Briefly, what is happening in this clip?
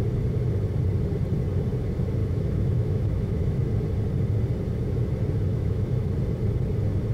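GoldStar window air conditioner running: a steady low hum and fan rumble that never changes, with a faint thin high tone above it.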